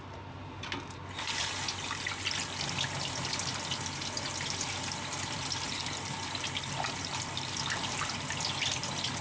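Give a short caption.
Kitchen tap running onto a wet cutting board while a mirugai clam is rinsed by hand under the stream, with splashing and dripping.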